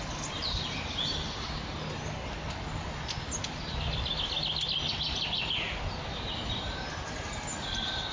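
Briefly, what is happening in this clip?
Woodland birds calling and singing against a steady outdoor background.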